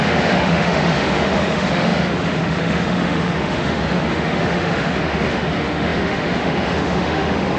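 A pack of racing quad bikes (ATVs) with their engines running together in a loud, steady drone.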